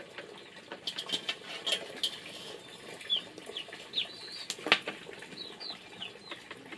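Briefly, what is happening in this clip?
Chickens: many short, high chirps throughout.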